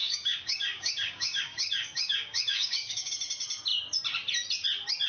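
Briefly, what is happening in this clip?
Caged long-tailed shrike (cendet) singing loudly in imitation of tree sparrows' fighting calls.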